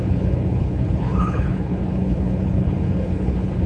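Steady low rumble of room noise in a quiet prayer hall, with a faint short rising vocal sound about a second in.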